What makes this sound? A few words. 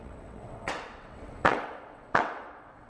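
clapping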